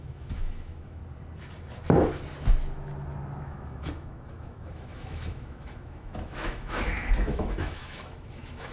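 SmartCore waterproof laminate flooring plank handled and set down on a plywood subfloor: two sharp knocks about two seconds in, then a cluster of smaller knocks and scraping around seven seconds in as the plank is pressed into place.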